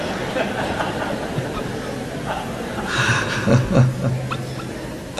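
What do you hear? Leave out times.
Audience laughing.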